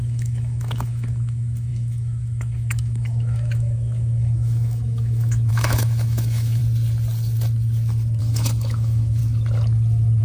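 A steady low hum, with a few brief crunching rustles about five and a half and eight and a half seconds in as a freshly caught fish is unhooked and handled into a mesh net bag.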